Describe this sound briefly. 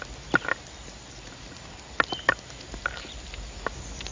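Scattered sharp knocks and clicks, about a dozen at irregular intervals, with a few short high chirps over a faint steady high whine.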